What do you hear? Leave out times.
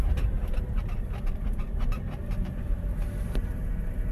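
JCB telehandler's diesel engine and drivetrain running steadily under way in fourth gear, heard from inside the cab as a low rumble with a faint whine and scattered light clicks and rattles.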